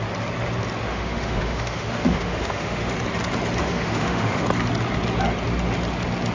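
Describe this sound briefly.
Model trains running on their track: a dense, even patter of small wheels clicking over rail joints, over a steady low hum.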